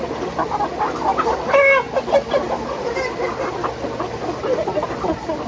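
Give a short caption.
A flock of chickens clucking and calling all together.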